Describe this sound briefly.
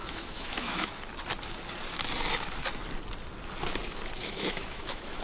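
Good King Henry seed heads being stripped off their stalks by hand. The stems and leaves give a run of short, irregular dry rustles and crackles, and seeds and bits of leaf drop into an enamel bowl.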